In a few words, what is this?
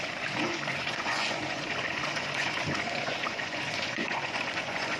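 boiling pot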